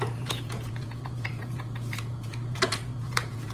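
Irregular light clicks and taps from tarot cards being handled on a table, over a steady low hum.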